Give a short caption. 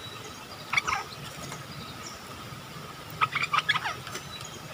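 Bulbul calling faintly.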